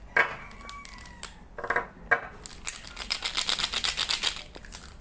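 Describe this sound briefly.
A bundle of plastic brush pens clicking and rattling together as they are handled.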